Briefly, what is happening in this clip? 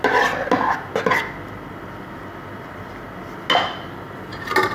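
Metal spoon clinking against a glass baking dish as béchamel sauce is spread over pasta.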